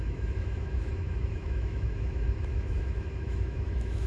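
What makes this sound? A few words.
room rumble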